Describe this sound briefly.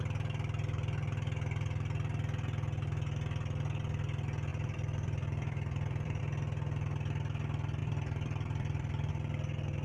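Pumpboat engine running steadily with a constant low drone.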